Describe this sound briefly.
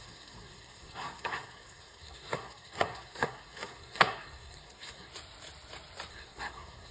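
Sliced carrots, onion and tomato frying with seasoning in an aluminium pot, sizzling.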